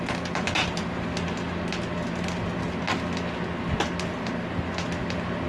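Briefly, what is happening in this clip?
Surface noise of a vinyl record under the new stylus of a Radson Quantum T-1000 turntable.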